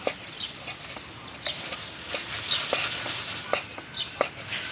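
Cleaver chopping raw pork on a wooden cutting board: about seven sharp, irregular knocks. Faint bird calls in the background.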